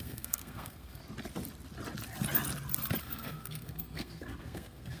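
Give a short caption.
A Doberman digging in dry, loose dirt with her front paws: irregular scraping and scratching of soil, with a few sharper scuffs spread through it.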